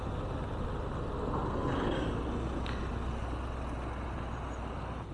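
KTM 390 Adventure's single-cylinder engine running steadily while the bike is ridden, with road noise.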